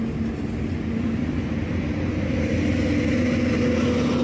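Motor vehicle engine running with a steady low hum, with road noise growing louder over the last couple of seconds.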